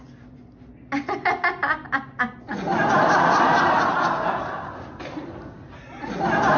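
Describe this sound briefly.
A person laughing hard: long breathy swells of laughter.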